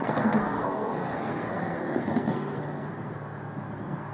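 Rumble of a slow-moving freight train on the rails, with a few light metallic clanks about half a second in and again after two seconds, slowly fading.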